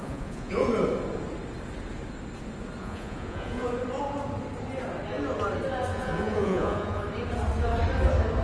Oldenburg Hbf - main station walk
short walk through Oldenburg main station, starting at the main entrance hall
(Sony PCM D50, DPA4060)
14 September 2014, 13:55